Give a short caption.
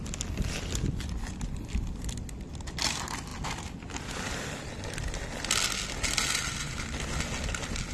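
A plastic bag of dry cat food crinkling while kibble is poured from it into a dish.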